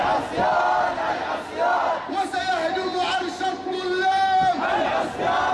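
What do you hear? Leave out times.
A crowd of protesters chanting and shouting slogans together in repeated phrases.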